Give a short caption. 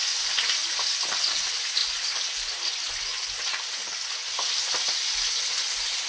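Masala-coated fish pieces frying in hot oil in a shallow pan: a steady sizzle with scattered crackles and pops.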